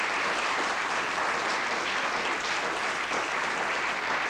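Studio audience and contestants applauding: dense, steady clapping.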